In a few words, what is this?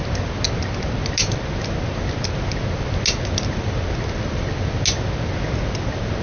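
airsoft magazine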